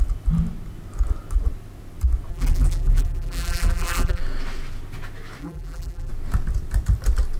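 Computer keyboard typing: irregular keystroke clicks as a terminal command is entered.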